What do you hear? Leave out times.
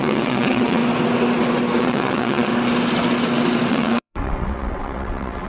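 Transformer at an electrical substation arcing and burning, giving a loud, steady electrical hum under a dense rushing roar.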